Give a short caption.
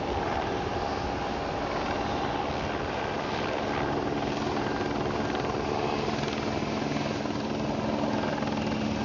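Airbus A220-300's Pratt & Whitney PW1500G geared turbofan engines running at taxi power as the jet rolls by.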